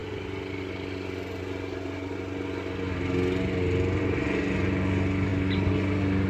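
A steady engine hum with a low drone, growing louder about halfway through.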